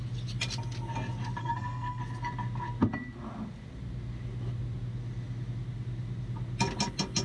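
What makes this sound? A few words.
liquid pouring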